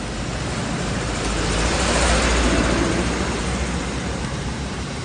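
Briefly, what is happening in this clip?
Road traffic: a steady low engine hum.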